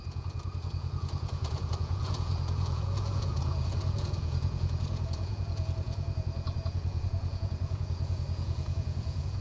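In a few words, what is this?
engine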